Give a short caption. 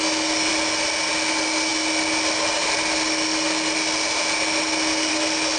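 Open-bowl centrifuge from Simple Centrifuge running at speed: a steady motor-and-bowl whine with a strong hum tone.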